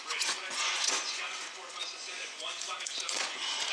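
Cardboard mailer being cut open with a knife and handled: paper and cardboard rustling, with a sharp snap about a second in and a quick cluster of snaps near the end.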